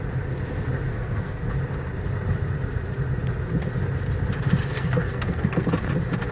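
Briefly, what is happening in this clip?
Steady hum of a small Toyota hatchback's engine heard from inside the cabin, with the low rumble of its tyres rolling over dirt ground.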